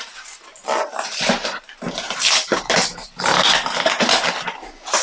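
Crinkling and rustling of packaging in short irregular bursts as a small cardboard blind box is opened and the foil wrapper inside is torn open.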